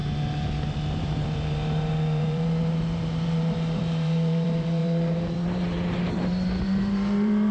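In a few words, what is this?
motorcycle engine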